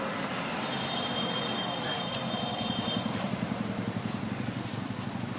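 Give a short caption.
Road traffic going by: motorbike and car engines passing.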